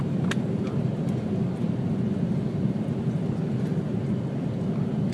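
Steady low rumble of an Airbus A330-200's engines and rushing airflow, heard inside the passenger cabin on approach with the flaps and landing gear extended.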